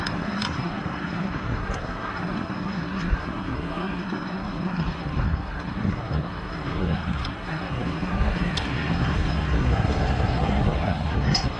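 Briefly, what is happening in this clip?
Steady rumble of road traffic from the neighbouring highway bridge, mixed with wind buffeting the microphone.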